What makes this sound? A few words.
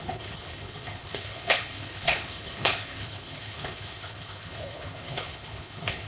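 knife chopping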